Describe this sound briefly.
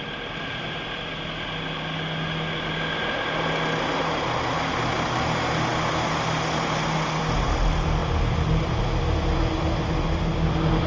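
Automatic car wash heard from inside the car: a faint machine hum.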